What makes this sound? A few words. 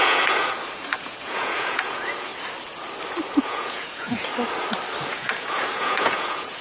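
insects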